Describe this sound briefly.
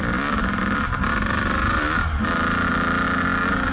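Kawasaki KDX220's single-cylinder two-stroke engine under riding load, revs rising and falling repeatedly as the throttle is worked.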